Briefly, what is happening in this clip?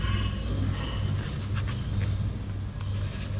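Soft pan-cooked bread torn apart by hand: scattered soft crackling and tearing of crumb and crust, over a steady low hum.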